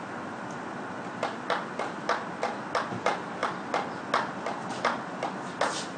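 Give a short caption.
Small handheld pump pressure sprayer being pumped by hand.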